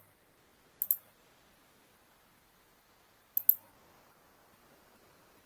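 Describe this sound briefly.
Computer mouse clicking over quiet room tone.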